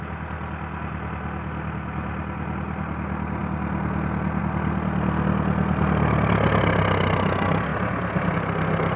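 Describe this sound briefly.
Massey Ferguson 385 tractor's four-cylinder diesel engine running as the tractor pushes soil with its front blade, its note swelling and easing with the load.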